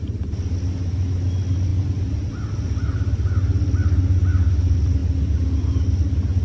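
A bird calls five times in quick succession, about two calls a second, a few seconds in, over a loud steady low rumble and a faint steady high-pitched drone.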